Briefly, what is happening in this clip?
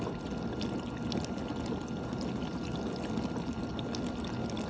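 GE dishwasher running: water spraying and splashing inside the tub over a steady pump-motor hum.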